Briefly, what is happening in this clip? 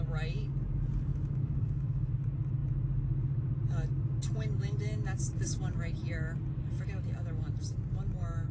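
Steady low drone of engine and tyre noise from a car driving along a road, heard from inside the car.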